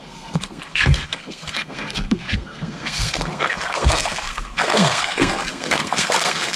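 A hooked smallmouth bass thrashing and splashing at the surface as it is scooped into a landing net, with several sharp knocks. The splashing is heaviest in the second half.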